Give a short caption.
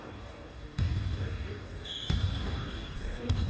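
Basketball dribbled on a wooden gym floor.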